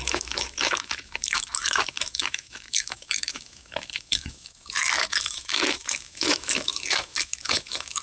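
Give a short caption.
Close-miked chewing of raw shrimp with flying fish roe: a dense run of wet crunches and small popping clicks.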